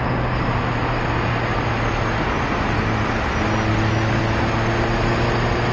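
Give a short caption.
Loud tyre roar on the road surface, heard from a bumper-mounted camera on a Mazda MX-5 ND2, with its four-cylinder engine and exhaust running underneath.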